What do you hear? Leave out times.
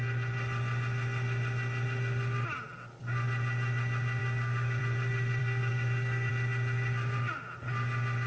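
Electric citrus juicer's motor humming steadily as fruit is pressed onto its spinning reamer cone.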